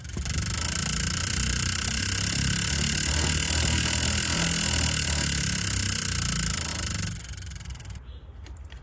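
Model T-style buzz coil on a spark plug tester buzzing steadily for about seven seconds as it fires a Champion RCJ8 spark plug, then cutting off.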